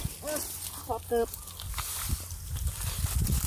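A man's brief voiced exclamations, followed by low muffled thumps and rumble, loudest near the end, as his hands work through shallow mud and rice stubble.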